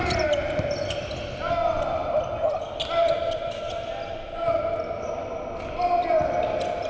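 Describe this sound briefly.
Basketballs bouncing on a hardwood gym floor with many sharp knocks during play, echoing in the hall, under players' untranscribed calls and chatter.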